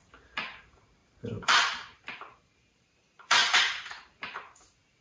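A few sharp plastic clicks and knocks from the controls of a Husqvarna 272XP chainsaw as its choke and throttle lock are set before a pull start. Two louder ones come about two seconds apart.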